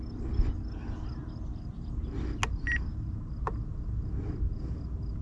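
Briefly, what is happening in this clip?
Wind on the microphone: a low, uneven rumble with several louder gusts.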